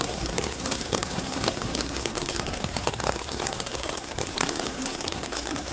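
Rain pattering on a nylon tent: an even hiss with many small, irregular drop hits.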